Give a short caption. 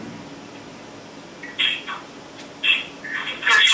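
A man rapping a verse in a fast, unbroken flow, heard over a phone line with a thin, squawky tone. A few short vocal sounds and a pause come first.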